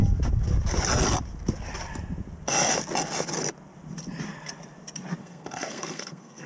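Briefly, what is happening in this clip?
Steel brick trowel scraping mortar against concrete blocks in several short separate scrapes.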